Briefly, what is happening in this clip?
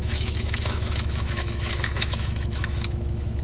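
Car engine idling with a steady low hum, heard from inside the cabin, under frequent rustling, scraping and small clinks of someone rummaging through a handbag.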